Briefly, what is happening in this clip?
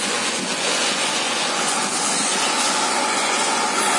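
Steam venting from industrial stacks, a steady loud rushing hiss.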